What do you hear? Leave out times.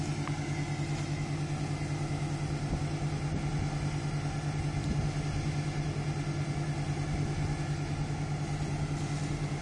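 Claas Lexion 670 combine harvester running steadily while harvesting and unloading grain, a constant low machine hum.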